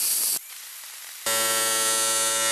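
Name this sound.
grinder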